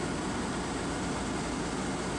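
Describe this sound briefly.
Steady road and engine noise of a moving car, heard from inside its cabin.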